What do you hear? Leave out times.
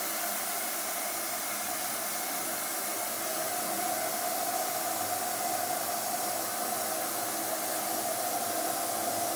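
Clanking from the steel screw press on a tractor-tyre retreading mould.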